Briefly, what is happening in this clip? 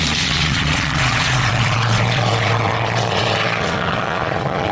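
A MiG-3 fighter's V12 piston engine running at full power on its takeoff run and climb-out, with propeller noise.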